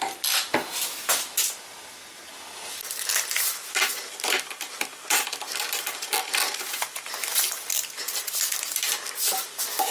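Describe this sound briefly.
Pencil lead scratching across plywood in short strokes and sweeps, with scattered small clicks and knocks of a plastic tape measure case being handled.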